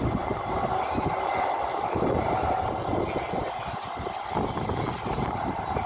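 Receding train of railway vans, its wheels clattering over the rails in irregular knocks, with a steady tone from the rails.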